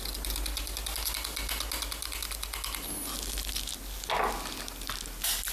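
Reagent powder being tapped from a folded paper sachet into a small glass sample vial: a quick run of light ticks, about nine a second, for a few seconds, then softer handling sounds and a brief rustle.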